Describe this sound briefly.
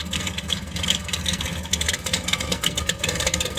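1987 GMC Sierra Classic's 355 small-block V8, a 350 bored 30 over with a 270H Magnum cam and Edelbrock Thunder Series carburetor, idling warm. It runs steadily with a slight lope from the cam.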